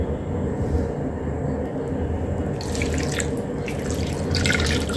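Water poured from a glass onto a pile of slate pencils on a plate, starting about three seconds in: splashing and trickling with small spattering drips.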